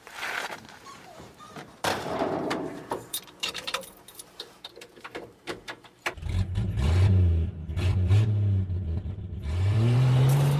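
A motorcycle engine revving in several blips, its pitch rising and falling, then a long rise to a held higher rev near the end. Before the engine comes in, about halfway through, there is an uneven stretch of clicks and noise.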